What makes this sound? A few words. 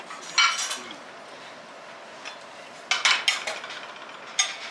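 cutlery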